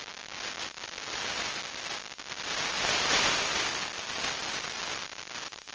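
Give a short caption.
Crackling hiss of static on the analog FPV video link's audio channel, swelling and fading irregularly with no steady tone.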